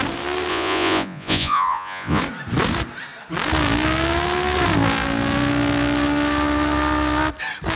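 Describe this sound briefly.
A man's vocal impression of a V8 car engine, revving and holding revs in several runs with falling pitch drops like gear changes and short breaks for breath.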